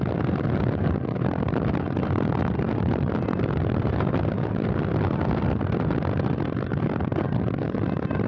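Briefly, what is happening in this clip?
Steady road and wind noise of a moving vehicle, heard from inside it.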